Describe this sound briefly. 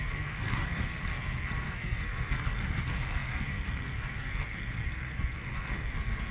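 Steady wind rumble on the camera microphone of a Honda CBR250R motorcycle riding along at a steady speed, with the bike's single-cylinder engine running underneath at a steady pace.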